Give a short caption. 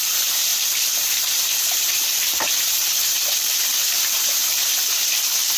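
A small waterfall splashing steadily down over layered rock.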